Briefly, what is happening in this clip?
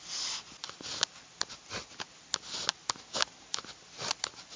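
Pen tip scratching on paper, writing Chinese characters stroke by stroke: many short, quick strokes with a few longer drawn strokes. Faint and close.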